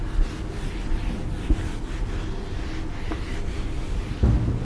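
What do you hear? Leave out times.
Whiteboard duster rubbing across a whiteboard in wiping strokes, with a few dull knocks.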